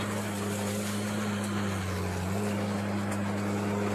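Caterpillar 312B excavator's diesel engine running at a steady speed, with a brief knock just after the start.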